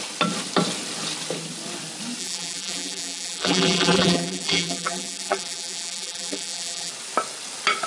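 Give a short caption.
Wooden spoon stirring sausages and peas in a metal pan over a faint sizzle, with scattered knocks of the spoon against the pan.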